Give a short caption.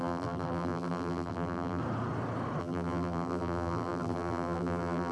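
Honda Super Cub C125's single-cylinder engine running steadily under way, with wind and road noise.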